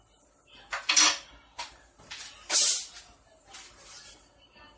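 Kitchen handling noises: two loud, short scraping clatters, about a second and just under three seconds in, with a few lighter knocks between and after.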